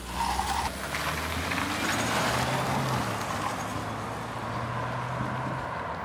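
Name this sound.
car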